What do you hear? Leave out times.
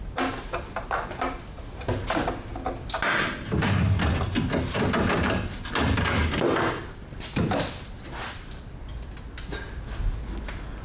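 Hand tools clinking and clanking against metal engine parts.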